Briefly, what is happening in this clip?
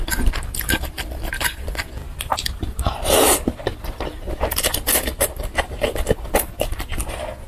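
Close-miked eating of spicy instant noodles and meatball soup: steady wet chewing and mouth clicks.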